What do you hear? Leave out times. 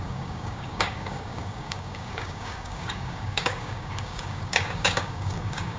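Light, irregular metal clicks and taps of a wrench and small parts being handled while a sensor is fitted and bolted into a motorcycle's aluminium gearbox housing.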